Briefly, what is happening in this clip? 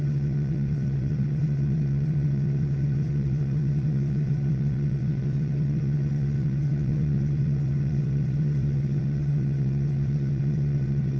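Steady cabin drone of a jet airliner on the ground, its engines at idle, with a strong low hum and a faint higher tone, unchanging throughout.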